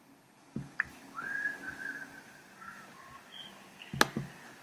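Soft whistling: a few wavering notes, one held longer about one and a half seconds in, then shorter, lower notes. Several sharp clicks and knocks, the loudest about four seconds in.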